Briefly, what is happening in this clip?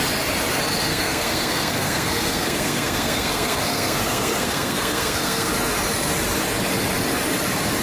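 Steady machinery din of a running puffed-snack production line: conveyor drives, motors and a rotating flavouring drum, an even noise with a faint steady hum underneath.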